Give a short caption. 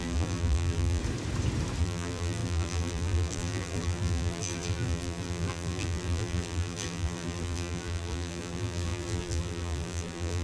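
Light rain falling, with scattered sharp drop ticks close by over a low, steady rumble.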